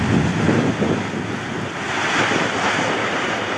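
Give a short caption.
Jet airliner passing, a loud steady rush of engine noise with wind buffeting the microphone.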